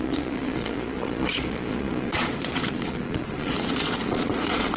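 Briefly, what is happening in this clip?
Clear plastic shrink-wrap being picked at, torn and peeled off a hard plastic case by hand: irregular crinkling and crackling with sharp tearing snaps.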